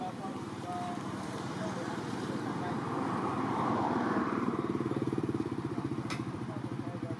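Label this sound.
vehicle engine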